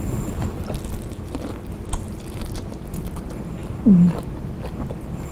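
A person biting and chewing a mouthful of pan-fried, flour-coated garlic shrimp, faint and close, with scattered small mouth clicks. About two thirds of the way through there is a short, falling hummed "mm".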